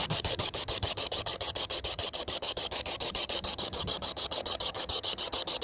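Spirit box sweeping through radio stations: loud static hiss chopped into rapid even pulses, about ten a second, with no voice coming through.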